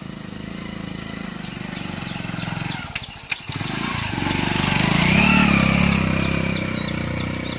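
Small single-cylinder Hero motorcycle engine running as the bike rides past close by, loudest about five and a half seconds in, its pitch rising and falling as it passes. A brief drop a little after three seconds.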